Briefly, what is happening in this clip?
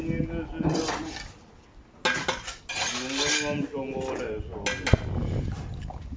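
Irregular clinks and knocks of metal and hard materials.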